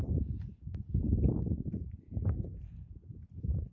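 A person breathing hard in ragged, heavy breaths from the effort of walking up a steep hill, with footsteps on a concrete road.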